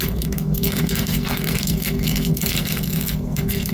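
Irregular crinkling and rustling as a handful of makeup brushes is handled, with a faint steady hum underneath.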